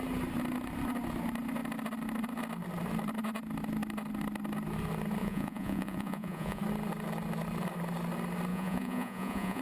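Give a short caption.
Kawasaki ZX-10R's inline-four engine running at high revs at highway speed, its note holding steady and stepping up and down in pitch a few times, over steady wind rush.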